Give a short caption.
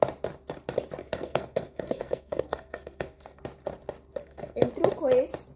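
Fork beating eggs in a plastic container: rapid, even ticks of the fork against the container's sides.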